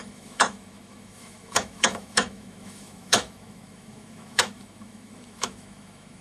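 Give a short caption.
Rotary mains-setting switch on an AVO VCM 163 valve tester clicked from position to position while the tester is set up: nine sharp clicks at uneven intervals over a faint steady hum.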